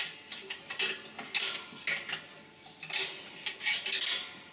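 Irregular sharp metallic clicks and taps of hand tools and bolts being handled on the cylinder head of an air compressor as the head bolts are taken out, about one or two a second.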